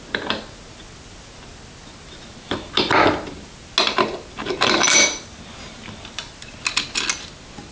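Small metal clicks and scrapes as the steel cutter of a wooden router plane is slid into its body and a steel clamp bar is set over it. The sounds come in short clusters, the loudest clatter about five seconds in.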